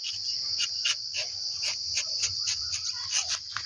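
Steady, high-pitched chorus of insects, with a quick run of short scraping strokes, about three or four a second, from a rubber-tapping knife shaving a thin strip of bark along the tapping cut of a rubber tree.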